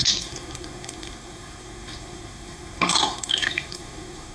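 A small clink of the glass carafe against a metal measuring spoon as vinegar is poured, then a short trickle and splash of vinegar about three seconds in.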